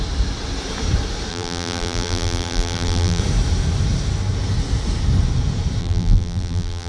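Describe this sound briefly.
Mount Lyell steam locomotive standing in steam, giving a steady hiss over a low, uneven rumble.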